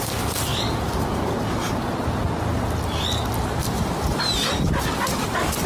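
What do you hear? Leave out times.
Samoyed playing with a toy in the grass.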